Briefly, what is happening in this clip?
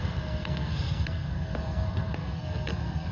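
Kobelco 220 excavator's diesel engine running with a steady low rumble and a faint whine that comes and goes, while the machine dumps soil and swings.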